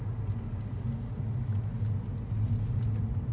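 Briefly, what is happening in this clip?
A car driving on the road, heard from inside the cabin: a steady low rumble of engine and tyres.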